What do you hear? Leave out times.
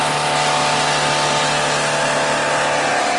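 Cheetah 166 boat's new Mercruiser 140 hp sterndrive engine running under way.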